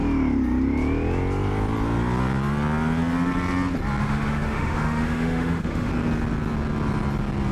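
Ducati Multistrada V4 Pikes Peak's V4 engine heard from the rider's seat. The engine note dips and then climbs as the bike accelerates, drops sharply at an upshift into second gear about three and a half seconds in, then holds steady and slowly eases off.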